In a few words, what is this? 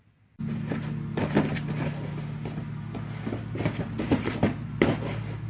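cardboard box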